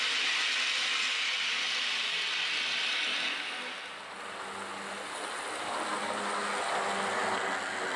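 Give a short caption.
HO scale model freight cars rolling past close by, a steady rush of metal wheels on the rails.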